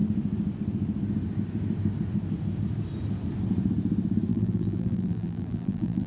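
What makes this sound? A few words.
motorcycles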